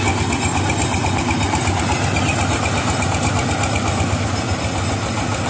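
Mini combine harvester's engine running steadily, a rapid even pulsing note, as the machine is readied to drive down the ramps off the truck bed.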